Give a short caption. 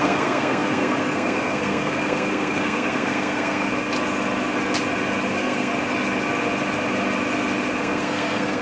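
Metal lathe running: a steady mechanical hum carrying a few constant tones.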